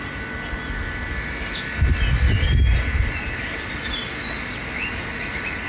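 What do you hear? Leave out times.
Outdoor riverside ambience.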